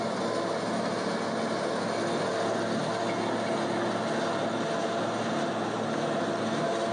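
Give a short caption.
Bucket-wheel excavator running: a steady machine drone with several constant tones from its drives and gearing while the wheel works the face.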